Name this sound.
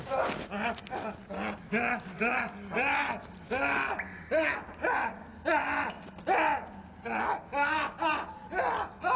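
man's voice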